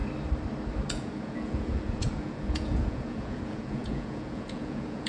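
Mouth sounds of someone eating sour lemon slices: chewing with scattered sharp lip and tongue clicks, about six at an irregular pace, over soft low thuds.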